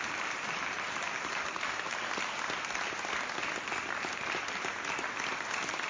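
Audience applauding: many people clapping in a dense, steady patter.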